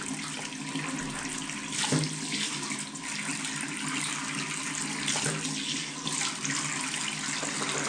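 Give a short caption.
Water running steadily from a bathroom tap, with a few faint brief knocks.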